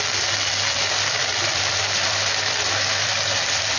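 Thick red lobia (kidney bean) masala sizzling in a steel karahi on the stove: a steady hiss with faint crackles over a steady low hum.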